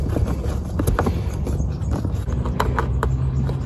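A few light clicks and taps from a screwdriver and the plastic cabin air filter housing as its T20 bolts are screwed back in, one about a second in and a cluster near the end.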